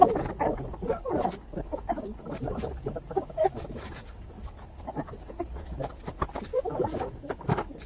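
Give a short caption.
Irregular clicks, taps and scraping from wooden table parts being handled and fitted during flat-pack assembly.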